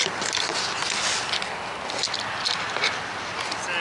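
Handling noise from a model rocket being picked over for its altimeter: a quick cluster of light clicks and rustles in the first second, then scattered single ticks.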